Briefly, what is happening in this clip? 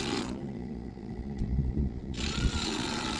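A heavy machine engine idling steadily.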